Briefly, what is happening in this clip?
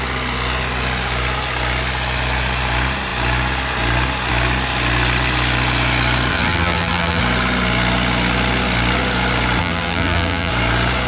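New Holland 5630 tractor's diesel engine running steadily under load while pulling a disc harrow through tilled soil.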